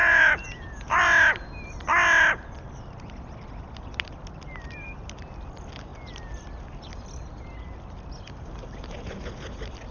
Tempelhofer Feld, Berlin - dun crows
Berlin, Templehofer Feld, historic airport area, Dun crows picking food, starlings in tree behind
(SD702, AT BP4025)
Berlin, Germany, 22 December, 15:25